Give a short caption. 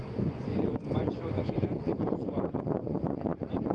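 Boat engine running steadily, with wind buffeting the microphone.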